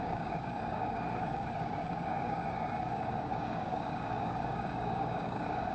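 Steady background noise with no distinct clicks, beeps or other events.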